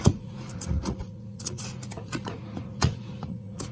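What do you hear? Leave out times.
Glossy football trading cards being flipped through by hand, each card sliding off the stack with faint, irregular clicks and ticks, two of them a little louder. A steady low electrical hum sits underneath.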